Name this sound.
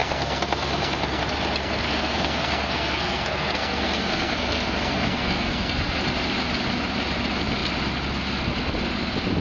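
windrower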